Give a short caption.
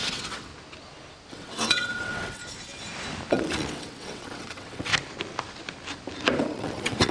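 Metal tools and parts handled on a wooden workbench.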